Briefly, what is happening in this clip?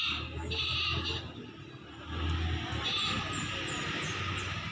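Ten-day-old puppies whimpering.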